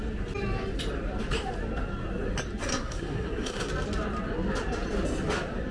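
Busy restaurant dining room: a murmur of voices over a steady low room hum, with a few sharp clinks of cutlery on plates.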